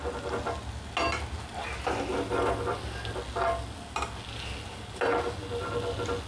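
Perforated stainless-steel slotted spoon knocking and scraping against a kadai while fried puris are lifted out of hot oil, several sharp clinks with a short ring, over a faint sizzle of frying oil. A low steady hum runs underneath.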